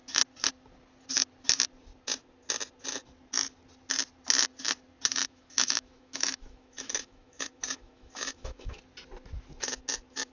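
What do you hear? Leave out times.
MIG welder stitch-welding a sheet-steel body panel.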